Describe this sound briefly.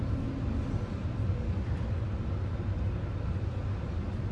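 Steady low rumble and rush of wind and heavy sea on board a laden container ship in a storm, with a few faint steady tones above it.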